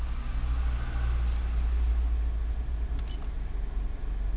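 Steady low rumble of the Perodua Axia's engine idling, heard inside the cabin, with a few faint clicks.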